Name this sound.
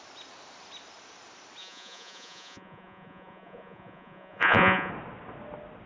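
compound bow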